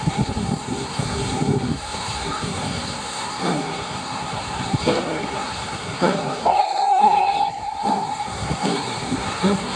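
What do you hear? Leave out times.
Steam locomotive pulling away: a steady hiss of steam from the open cylinder drain cocks, with exhaust chuffs that grow stronger as it gets under way.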